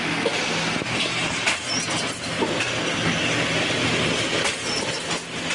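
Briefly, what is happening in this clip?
Wire straightening and cutting machine running, a steady high whine with frequent metallic clicks and knocks.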